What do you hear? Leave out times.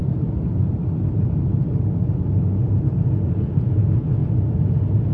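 Steady, deep cabin noise of a jet airliner in flight: engine and airflow noise heard inside the cabin at a window seat.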